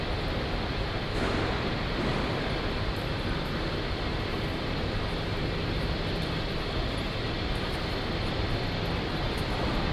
Hauptbahnhof, Munich 德國 - Station hall
walking in the Station hall
Munich, Germany, 11 May 2014, 08:44